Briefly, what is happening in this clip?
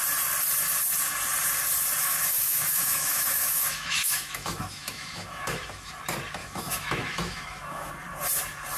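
Steam wand of a Kmart espresso machine hissing into milk in a stainless steel frothing jug, frothing and heating it; the wand is missing its metal frothing tip.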